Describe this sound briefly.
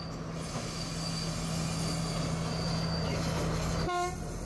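Diesel passenger train running over a stone viaduct.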